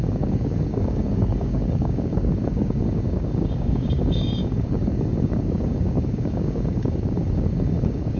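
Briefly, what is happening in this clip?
Steady low rumble inside a car's cabin while it waits in traffic: the engine idling.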